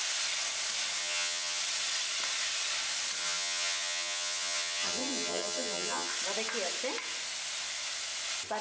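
Manathakkali keerai greens and onion frying in coconut oil in an aluminium kadai: a steady sizzle, with a spatula stirring and scraping the pan.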